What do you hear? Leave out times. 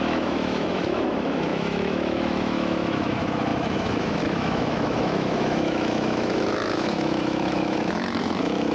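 Dirt bike engine running under load on a trail ride, its pitch rising and falling with the throttle.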